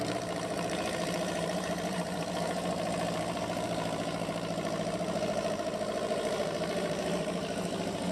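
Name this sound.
motorcycle engine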